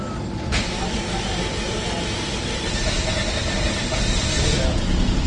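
Toyota Passo's engine being cranked at length by the starter before it catches, the long start because the fuel pump and fuel lines were left empty by the work. The whirring sets in about half a second in and grows louder toward the end.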